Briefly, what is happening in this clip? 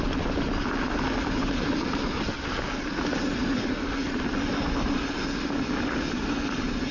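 Mountain bike rolling fast down a dirt singletrack: steady rumble of the knobby tyres on packed dirt, with many small rattles and clicks from the bike over bumps.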